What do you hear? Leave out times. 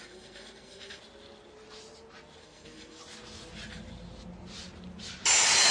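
A small brush scrubbing a sliding window's sash rail to break up dried, caked-on dirt.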